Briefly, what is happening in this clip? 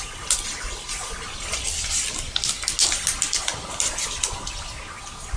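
Paper wrapper of a trading-card pack crinkling and tearing as it is handled and opened by hand: irregular crackles and rustles.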